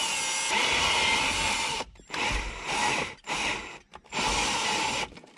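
Ryobi cordless drill boring a hole in a car's center console panel, its motor whining. It runs for about two seconds, then in a few shorter bursts as the trigger is pulled and let go.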